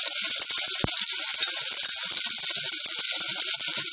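Chopped onion sizzling in hot oil with mustard seeds for a tempering: a steady hiss with scattered crackles. A single sharp knock about a second in.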